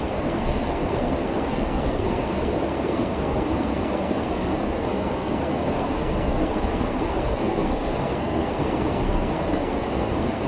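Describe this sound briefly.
Mountain stream running over rocks and a small cascade into a pool: a steady rushing of water.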